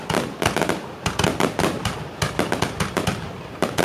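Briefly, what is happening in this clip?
Fireworks going off in quick succession.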